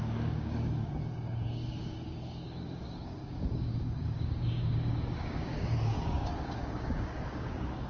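Fire engine's diesel engine running as the truck drives past and pulls away down the street: a low, steady drone, with a passing car mixed in.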